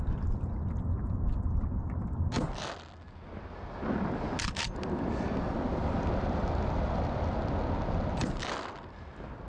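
Two shotgun shots about six seconds apart, the first the louder, with a quieter pair of sharp clicks between them.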